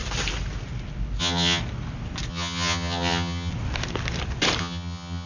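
Crinkling and rustling of chip bags and plastic trash bags being grabbed and handled, in irregular bursts, with a sharp knock about four and a half seconds in, over a steady low rumble.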